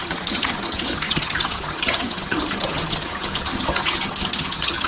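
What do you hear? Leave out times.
Water poured from a plastic jug over bare feet, splashing and trickling onto a concrete floor, over a steady patter of rain.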